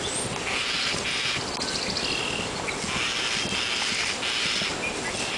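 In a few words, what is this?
animal calls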